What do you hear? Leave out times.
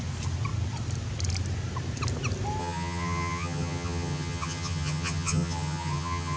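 Baby long-tailed macaque crying to nurse: a few thin whimpering cries that rise in pitch.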